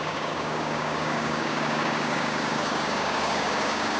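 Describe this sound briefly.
Vintage Brockway heavy trucks' engines running steadily as they approach.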